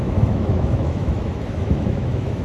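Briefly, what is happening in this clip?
Steady rain over a city.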